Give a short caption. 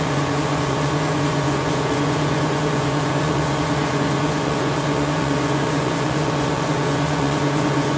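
Steady machine hum with several steady tones.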